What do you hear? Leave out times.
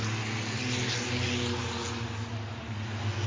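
A field of short-track stock cars running laps together, their engines droning steadily. Cars repeatedly pass close by, the sound swelling and fading with each pass.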